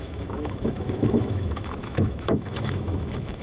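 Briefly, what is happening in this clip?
Gloved hands pulling a swimming crab out of a nylon gill net: rustling and scraping of net mesh and plastic sheeting, with a scatter of sharp clicks and knocks, about eight in all, over a steady low background noise.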